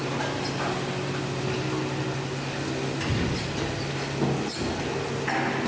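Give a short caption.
Rotary milking parlour machinery running: a steady hiss from the vacuum milking units over a constant low hum.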